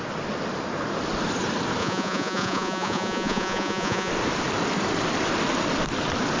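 River current rushing steadily, a constant hiss of flowing water that grows a little louder about half a second in.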